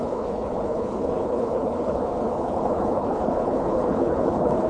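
Boeing 787-9's twin turbofan engines on final approach: a steady jet rumble that grows slowly louder as the airliner nears.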